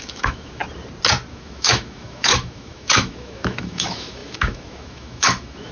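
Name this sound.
slime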